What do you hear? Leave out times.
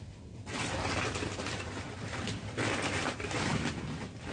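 Prawn-head fritters frying in oil in an iron kadai, with a metal spatula clinking and scraping against the pan.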